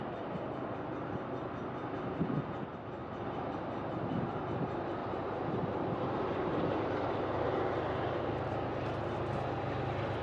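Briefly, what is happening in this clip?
Approaching freight train led by GE ES44 diesel-electric locomotives, a steady rumble of engines and wheels that grows louder as it nears.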